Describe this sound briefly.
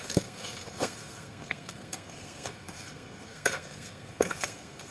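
A garden fork working soil in a garden bed: faint, irregular crunches, scrapes and sharp clicks as the tines are pushed in and levered to loosen garlic bulbs for pulling.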